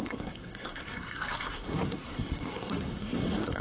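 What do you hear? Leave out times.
Handling noise of a spinning rod and reel aboard a plastic kayak: scattered clicks and knocks.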